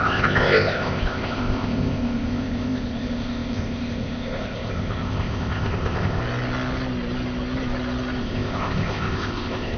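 Yamaha R15 sport motorcycle engine running at a steady cruising speed, its pitch holding nearly level with a slight dip and rise midway, over wind and road noise.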